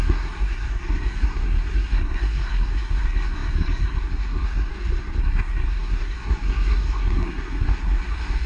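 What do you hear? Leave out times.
Steady road and wind noise of a car driving along a paved road, heard through a camera mounted on its hood.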